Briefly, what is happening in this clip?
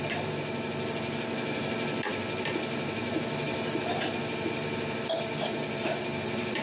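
Metal spoon and fork clinking and scraping against a ceramic plate of rice, a few scattered clicks, over a steady mechanical hum.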